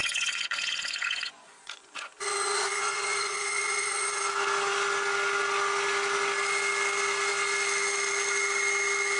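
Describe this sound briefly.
Backsaw cutting wood clamped in a bench vise, in two spells of quick sawing strokes with small clicks and handling noise between them.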